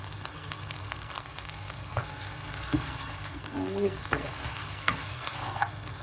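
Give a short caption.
Vegetables sizzling steadily in a non-stick pan over a low flame.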